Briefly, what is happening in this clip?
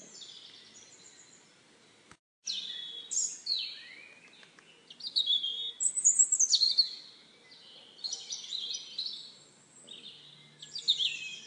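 Songbirds singing.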